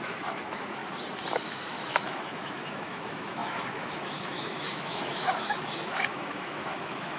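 Outdoor background hiss with two short runs of faint, high, evenly spaced chirping calls, a little after the start and again in the middle.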